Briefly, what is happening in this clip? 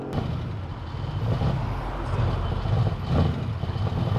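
Car engines revving hard on the street: first a BMW sedan.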